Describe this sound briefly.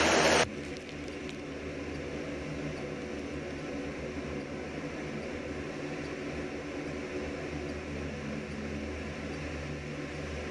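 A US Navy LCAC hovercraft's gas turbines and propellers running loud right overhead, with a heavy rushing blast of air.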